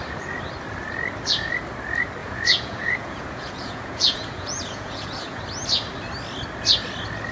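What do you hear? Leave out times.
Birds calling.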